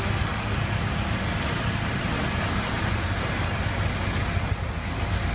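Diesel engine of a 20-ton single-drum road roller running steadily, a constant low hum, as it compacts the freshly mixed, stabilized soil.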